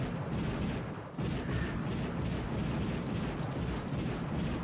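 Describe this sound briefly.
A Deadite's shrill, drawn-out shrieking and the crash of a fight.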